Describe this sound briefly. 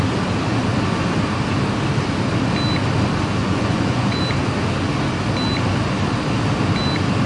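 Short high-pitched keypad beeps from an Innova 5610 scan tool as its menu is scrolled one line at a time.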